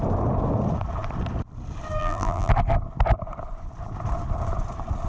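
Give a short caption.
Mountain bike running fast down a muddy, rocky track: wind rushing over the camera microphone and a steady rumble and rattle from the tyres and frame.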